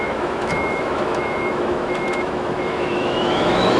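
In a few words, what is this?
backup alarm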